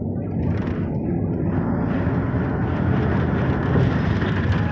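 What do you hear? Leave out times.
Traffic noise with vehicle horns.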